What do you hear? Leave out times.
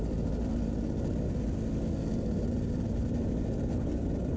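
Off-road vehicle engine running while riding a trail, its revs rising and falling a few times.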